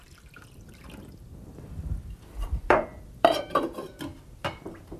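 Water poured from a glass jug into a stainless steel pot around a glass jar, a rushing pour that builds over the first few seconds. In the second half come several sharp clinks of glass against the metal pot.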